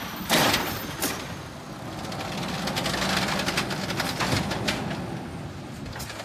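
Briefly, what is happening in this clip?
Natural-gas side-loader garbage truck running while its automated arm lifts curbside carts and dumps them into the hopper. The engine revs up and back down as the arm works, with several loud knocks and bangs as the carts hit and empty.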